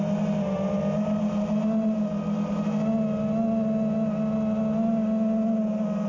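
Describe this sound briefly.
FPV racing quadcopter's brushless motors and propellers whining at a fairly steady throttle, the pitch wavering slightly with small throttle changes.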